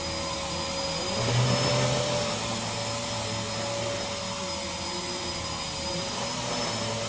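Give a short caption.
Upright vacuum cleaner running on carpet, a steady motor whine over the rush of suction.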